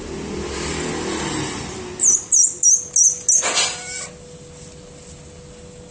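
About one and a half seconds in, a quick run of five short, high-pitched falling chirps, about four a second, the loudest sound here. A kitten gives a short meow right after, and another short meow starts at the very end.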